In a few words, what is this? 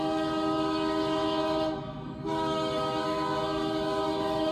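train horn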